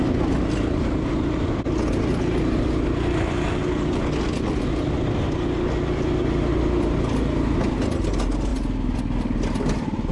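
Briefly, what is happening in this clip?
A go-kart's small engine running steadily under way, heard from on board, with rattling clicks from the kart's frame.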